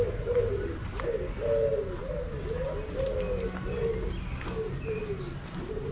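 Pigeons cooing: a continuous string of low, arching coos, several overlapping, over a steady low rumble.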